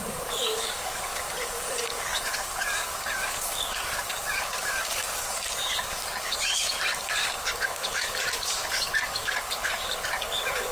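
Domestic white ducks making faint honking calls, mixed with scattered short clicks, more of them in the second half.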